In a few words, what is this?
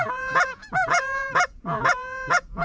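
goose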